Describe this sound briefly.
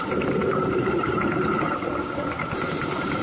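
Underwater ambience picked up by a camera in its housing.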